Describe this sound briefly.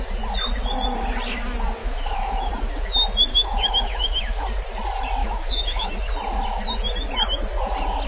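Evening bush chorus of insects and birds.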